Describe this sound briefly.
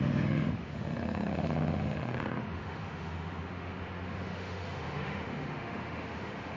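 Hankyu electric trains passing on an elevated curve, wheels clattering over rail joints with a faint steady high whine.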